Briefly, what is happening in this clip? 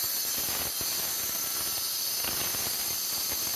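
Stihl battery-powered cut-off saw with a 9-inch diamond blade wet-cutting a stone paving flag, a loud, steady, high-pitched cutting squeal.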